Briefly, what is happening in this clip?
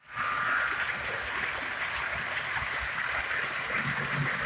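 HO-scale model train coaches rolling along sectional track, a low running hum with many quick irregular clicks from the wheels on the rails.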